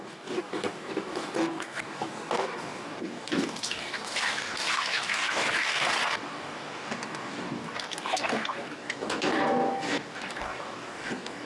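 Water running and splashing, with scattered clatter and knocks of handling; the running water cuts off abruptly about six seconds in.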